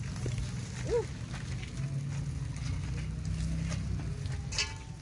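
Open wood fire crackling with scattered faint snaps as meat roasts on sticks over the embers, over a low steady rumble. There is one sharper snap about four and a half seconds in.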